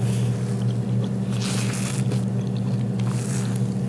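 Steady low mechanical hum of a few fixed pitches. Soft scrapes of forks on plates come about two seconds in and again near the end.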